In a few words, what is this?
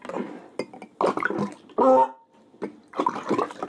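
cough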